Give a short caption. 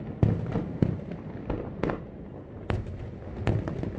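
Aerial fireworks display.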